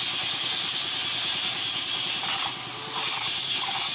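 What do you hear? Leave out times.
Compressed-air paint spray gun hissing steadily as it sprays a candy purple coat onto a motorcycle wheel rim.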